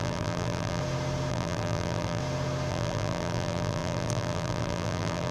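Steady low electrical hum with a hiss over it, unchanging throughout. A single faint click about four seconds in.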